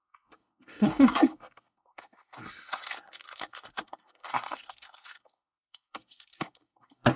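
A cardboard box of trading-card packs being handled and opened: a thump as it is handled, then the lid and packs scraping and rustling as they slide out, and two sharp knocks near the end as packs are set down on the table.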